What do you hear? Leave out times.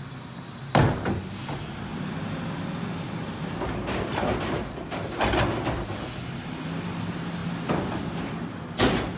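Mack LR Heil Multipack rear-loader garbage truck running steadily, with the hum of its engine and hydraulics, while plastic wheeled carts are tipped into the hopper by hand, giving several sharp bangs as they strike the hopper edge.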